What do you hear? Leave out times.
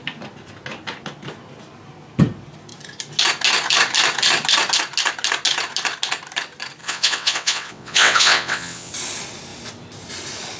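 A strip of steel angle iron being handled and rubbed on a wooden block: scattered metal clinks and knocks on the wood.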